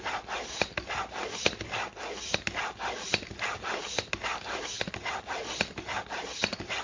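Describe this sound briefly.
Bicycle pump inflating a tubeless mountain-bike tyre through its valve: a quick run of rasping pump strokes.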